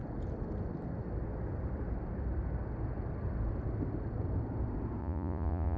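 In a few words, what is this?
ambient noise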